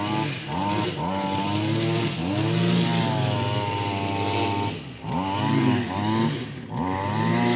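A motor engine running and revving up and down repeatedly over a steady lower drone.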